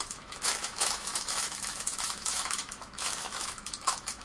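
Handling noise from small assembly parts and Allen keys being set down and picked through on a work mat: a run of light clicks and rustles, with a louder click near the end.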